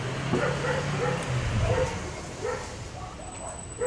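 A dog whimpering: short, high whines repeated about twice a second. A low hum runs underneath and stops about two seconds in.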